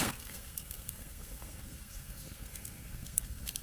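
Wood fire crackling, with scattered sharp pops over a low rumble. A burst of loud wind noise on the microphone cuts off just after the start.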